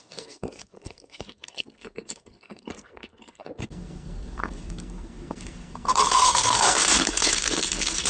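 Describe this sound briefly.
Close-miked eating sounds.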